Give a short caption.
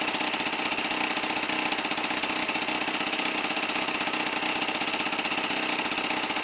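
Enya 90 four-stroke glow engine running open-exhaust with no muffler, turning a 14x8 propeller at a steady speed.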